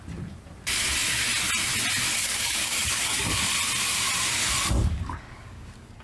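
Water running from a tap into a sink: it starts suddenly about a second in, runs steadily for about four seconds, and stops with a low thump.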